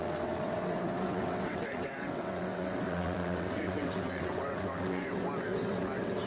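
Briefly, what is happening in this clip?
Motorboat engine running steadily.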